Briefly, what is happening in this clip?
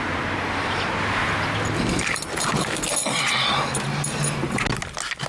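Keys jangling, with a run of irregular clicks and knocks as someone handles them inside a car.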